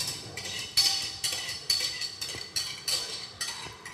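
A utensil scraping and clinking against the inside of a saucepan in repeated strokes, about two a second, as a thick lemon and egg-yolk cream is stirred.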